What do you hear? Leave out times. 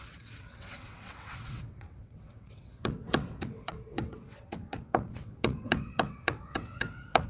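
Red brick powder sifted and rubbed between the hands, a soft gritty hiss.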